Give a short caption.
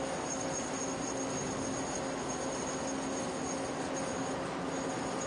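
Doosan Puma 2000SY CNC lathe running, a steady multi-toned motor and drive whine with a high whistle that breaks off briefly now and then as the turret and sub-spindle axes move.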